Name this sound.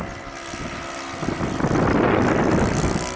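model airplane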